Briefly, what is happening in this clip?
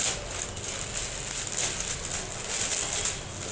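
Caramel sauce thinned with hot water bubbling in a pan, with irregular pops and crackles and the scrape of a wooden spatula stirring it.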